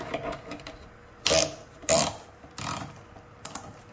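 Cordless drill run in four short bursts, turning the threaded lead-screw rod of a homemade plywood saw-lift mechanism.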